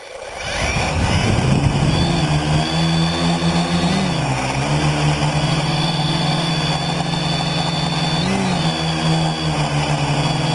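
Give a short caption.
Quadcopter's electric motors and propellers whining steadily in flight.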